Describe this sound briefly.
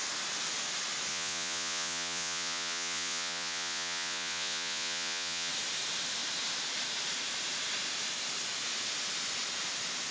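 Soda blaster nozzle spraying bicarbonate media at low pressure, a loud steady hiss as it strips scale from a stainless steel heat exchanger plate.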